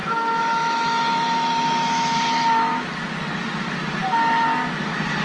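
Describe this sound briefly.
Train soundtrack heard through a TV speaker: a multi-chime locomotive horn sounds several blasts, one long, over the rumble of a passing train.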